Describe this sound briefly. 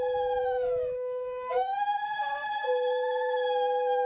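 Conch shells (shankha) blown in long, steady blasts, two at once, one higher and one lower.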